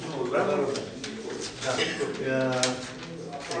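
Men's speech: short spoken replies and a drawn-out voiced sound, in a small room.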